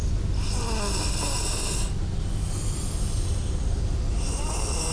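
Toddler snoring in her sleep: two long, noisy breaths about four seconds apart, over a steady low hum.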